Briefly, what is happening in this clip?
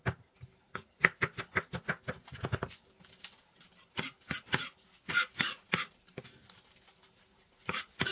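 Chef's knife chopping and mincing garlic cloves on a bamboo cutting board.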